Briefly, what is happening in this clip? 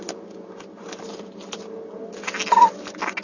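Paper planner pages and sticker sheets being handled: crinkling, rustling and small taps as stickers are peeled off and pressed onto the pages.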